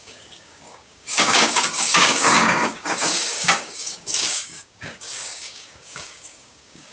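Pit bull terrier, muzzled with a bandage and still sedated after ear cropping, breathing noisily with a wheeze. The breaths are loudest over a few seconds starting about a second in, then come fainter and separate.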